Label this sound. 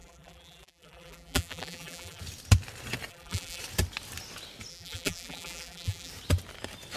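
hoe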